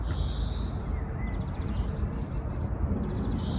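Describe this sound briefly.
Songbirds singing.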